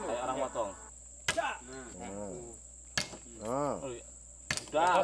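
Three sharp chopping strikes of a steel oil-palm harvesting blade into a wooden pole, spaced about a second and a half apart, over a steady high insect drone.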